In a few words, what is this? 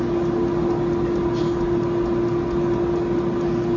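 air fryer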